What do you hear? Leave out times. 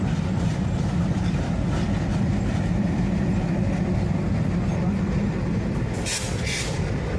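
Diesel locomotive hauling a passenger train slowly past.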